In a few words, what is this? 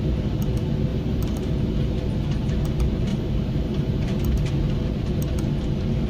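computer mouse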